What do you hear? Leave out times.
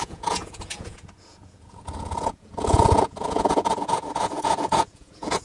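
Japanese-style pull saw making rip cuts down the sides of a dovetail in a board held upright in a vice. It gives runs of steady rasping strokes through the wood.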